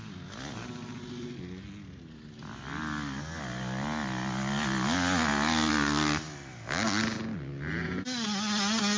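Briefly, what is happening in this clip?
Dirt bike engines revving hard as motocross riders ride past, the pitch climbing and dropping over and over with throttle and gear changes. Several loud passes, with brief lulls between them.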